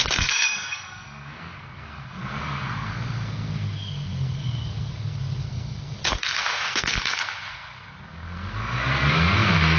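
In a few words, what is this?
rifle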